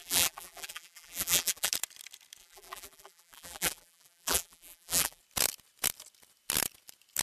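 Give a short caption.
Timber slats and boards being handled and set in place, giving many short knocks and clacks of wood on wood.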